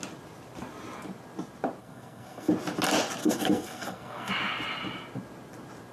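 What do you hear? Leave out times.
Cardboard box being cut and opened.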